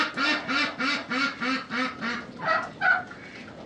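A rapid run of about ten short animal calls, some five a second, then two more after a brief pause.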